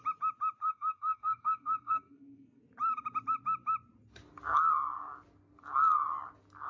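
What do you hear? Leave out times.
Zebra doves (perkutut) cooing.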